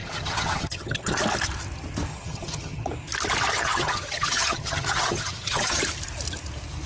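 Water sloshing and splashing in a large basin as hands swish leafy greens and herbs through it, in a series of short bursts, the loudest about three to four seconds in.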